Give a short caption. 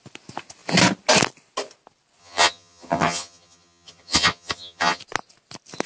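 Gorenje WA 50050 front-loading washing machine tumbling wet laundry in its drum on a 95° cotton wash: irregular short swishes and soft knocks as the load falls and slides, with brief quiet gaps between.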